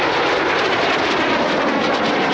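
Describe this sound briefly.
Red Arrows BAE Hawk T1 jets making a low, fast pass: a loud, steady jet roar with a sweeping, phasing sound as the aircraft go by.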